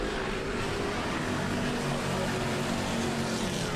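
A pack of Pro Lite off-road race trucks running hard together at the race start, several engine notes overlapping over a dense roar, some slowly dropping in pitch.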